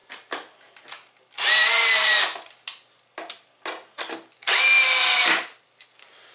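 Power drill driving screws into a pallet-wood post: two bursts of about a second each, the motor whine holding steady under load. Small knocks and taps from handling the wood and drill come between them.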